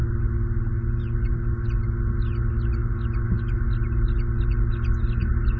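Steady low hum and rumble from the nest camera's microphone, with quick high chirps, several a second, starting about half a second in.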